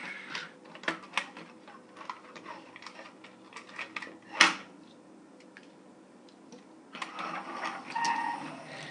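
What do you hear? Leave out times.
Toy vehicles of plastic and die-cast metal being handled and set down on a wooden table: scattered clicks and clatters.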